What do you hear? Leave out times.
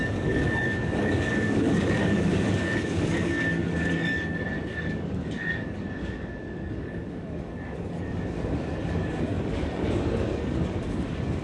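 Freight cars rolling past close by, the wheels rumbling and clicking over the rail joints.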